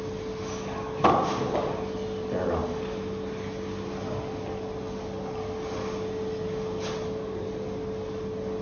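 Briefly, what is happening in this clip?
A steady hum with a few scattered knocks and faint murmurs over it.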